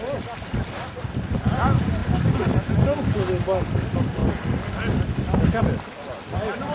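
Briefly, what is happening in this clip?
Wind buffeting the microphone over open water in a gusting low rumble, with voices calling out now and then.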